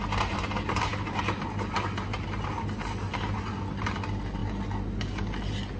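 A utensil scraping and stirring in a pan of cream sauce, in irregular short strokes, with two sharp clinks near the end.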